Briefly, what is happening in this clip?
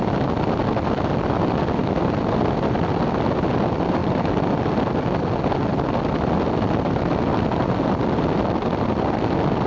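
Steady rush of airflow over the microphone of a camera mounted on the wing of a flexwing microlight trike in flight, with the trike's pusher-propeller engine running underneath.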